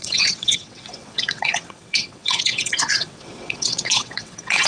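Orange juice poured from a glass measuring cup over raw Cornish game hens in a metal bowl: faint wet splashing and squishing with a few small clicks.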